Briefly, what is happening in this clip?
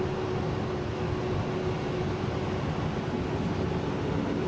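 Doosan DX235LCR excavator working: its diesel engine and hydraulics running steadily with a constant whine. The bucket digs dirt.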